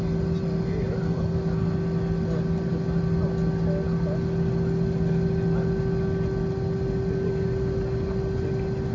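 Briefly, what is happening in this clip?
Jet airliner cabin noise while taxiing: a steady engine hum and rumble at a constant level.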